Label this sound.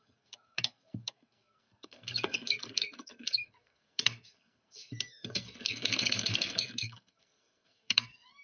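sewing machine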